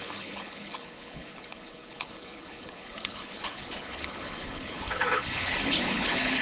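Light plastic clicks as a phone's back cover and inner plastic cover are pried and unclipped. Street traffic runs underneath, with a short vehicle horn toot about four and a half seconds in, and the traffic noise grows louder after it.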